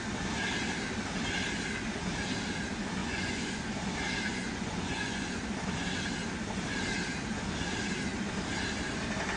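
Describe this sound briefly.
ETR 500 Frecciarossa high-speed electric train passing through at speed.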